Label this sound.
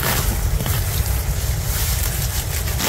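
scraping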